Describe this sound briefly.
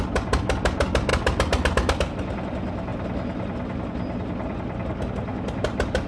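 The single-cylinder diesel engine of a towable concrete mixer and hoist running.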